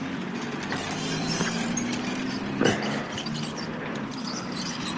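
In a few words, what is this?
truck engine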